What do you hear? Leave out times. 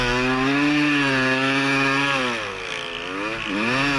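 Snow bike engine running hard through deep powder, its pitch rising and falling over and over as the throttle is opened and eased.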